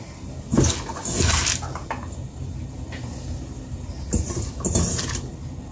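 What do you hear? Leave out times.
Handfuls of chopped spinach being dropped into a steel pot of boiling water.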